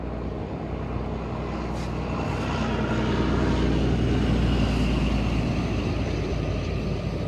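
XPT diesel passenger train passing close by: the leading power car's engine and the wheels on the rails swell as it approaches, loudest about three and a half to four and a half seconds in as the power car goes by, then easing a little as the carriages roll past.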